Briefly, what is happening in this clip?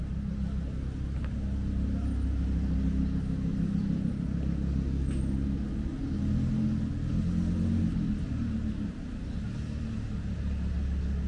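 City street traffic: car and bus engines running and passing close by, a continuous low rumble that swells and eases.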